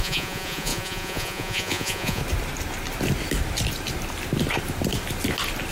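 A Shiba Inu gnawing a chew bone: faint, irregular clicks and crunches of teeth on the chew.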